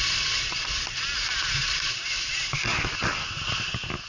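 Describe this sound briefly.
Skis sliding and scraping continuously over rough, wind-rippled snow, with many small crackles as the edges chatter across the uneven surface.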